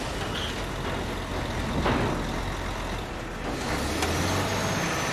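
Heavy truck running at highway speed, its engine drone mixed with road noise. The low engine note grows stronger about three and a half seconds in.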